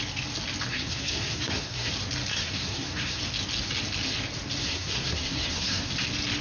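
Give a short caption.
Steady rain falling: an even, dense hiss of drops, with a few single louder drops standing out now and then.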